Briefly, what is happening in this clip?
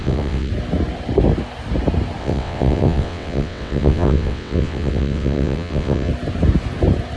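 A steady fan-like hum with low rumbling and irregular soft thumps.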